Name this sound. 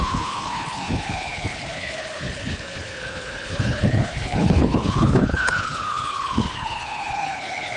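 siren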